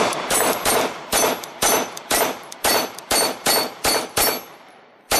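A Gen 3 Glock 19 9mm pistol fired rapidly, about a dozen shots at roughly two a second, each with a short ringing tail, and a brief pause about four and a half seconds in before firing resumes.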